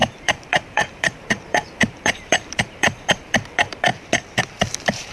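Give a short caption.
Wooden pestle pounding in a metal bowl.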